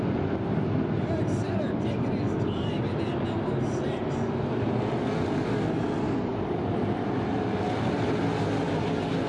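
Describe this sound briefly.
A field of V8-powered IMCA dirt-track race cars running at speed around the oval. Their engines blend into one loud, steady wall of sound.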